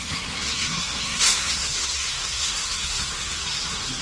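Water spraying from a garden hose onto plants and soil, a steady hiss with a brief louder rush about one and a half seconds in.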